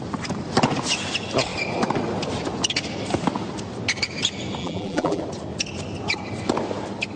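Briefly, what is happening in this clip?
A long tennis rally on a hard court: repeated sharp racket strikes on the ball going back and forth, with shoes squeaking on the court surface between shots.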